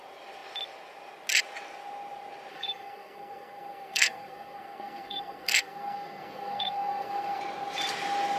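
MOB Ge 4/4 III electric locomotive approaching, heard as a steady high hum that grows louder toward the end. Three sharp clicks cut in about one, four and five seconds in.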